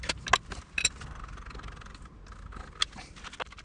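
A handful of faint, scattered metal clicks and clinks from a wrench working the hydraulic hose fittings on a trencher's hydraulic motor.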